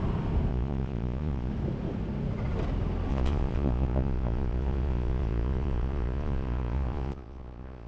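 On-board sound of a motor scooter riding along a street: engine running under a heavy low rumble of wind and road noise. It starts abruptly just after the opening silence, and the level drops suddenly about seven seconds in, then carries on quieter.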